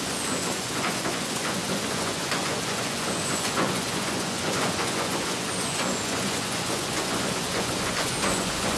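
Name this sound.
rain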